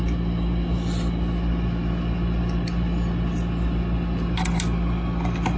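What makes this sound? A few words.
screwdriver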